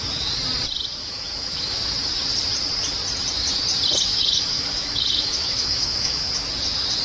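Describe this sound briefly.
A steady high-pitched chorus of insects chirping and trilling.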